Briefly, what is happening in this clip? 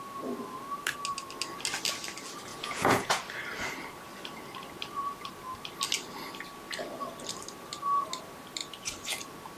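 Small clicks and rustles of fly-tying tools and thread being handled at a vise.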